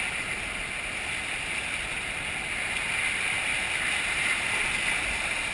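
Whitewater rapids rushing steadily around a raft, a constant, even churn of fast water close by.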